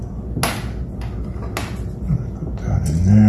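A few small plastic clicks as a GoPro Hero 7 camera and its charging cable are handled, with one sharp click about half a second in. Near the end a man gives a low, steady hum lasting under a second.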